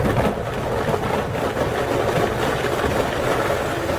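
Countertop blender running steadily, puréeing roasted tomatoes, tomatillos, serrano chiles and garlic with guajillo chile into a salsa; it begins to wind down at the very end.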